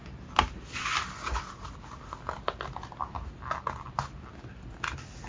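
Thick card and paper being handled on a craft table: soft sliding rustles and a few light taps and clicks.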